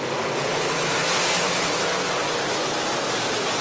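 A pack of dirt-track Sportsman stock cars racing by, their engines blending into one loud, steady roar of motor and track noise.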